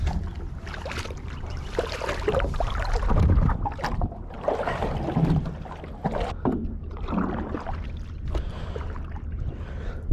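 A stand-up paddle board being climbed onto and paddled: knocks and scuffs of hands and knees on the deck, then paddle strokes splashing in the water.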